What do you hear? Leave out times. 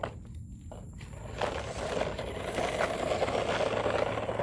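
Battery-powered RC rock crawler's motor and gears whirring as it tows a plastic toy dump truck, with the plastic wheels rattling and scraping over rough concrete in a steady, noisy clatter.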